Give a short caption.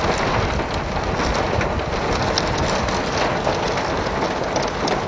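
Heavy rain pelting a car's roof and windscreen, heard from inside the car: a steady, dense downpour with a few sharper knocks.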